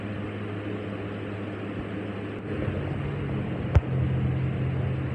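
Steady room noise: a hiss over a low mechanical hum that steps slightly higher about halfway through, with a single sharp click about four seconds in.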